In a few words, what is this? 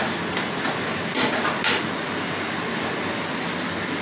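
saucepan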